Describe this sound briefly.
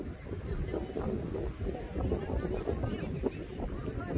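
Wind buffeting the microphone in a steady low rumble, with faint distant shouts from players across the field.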